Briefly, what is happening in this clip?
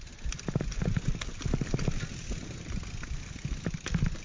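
Mountain bike riding down a rough dirt forest trail: tyres running over dirt and roots, with a constant string of knocks and rattles from the bike over the bumps.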